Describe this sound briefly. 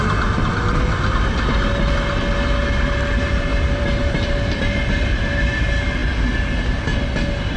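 Double-deck passenger train carriages rolling past.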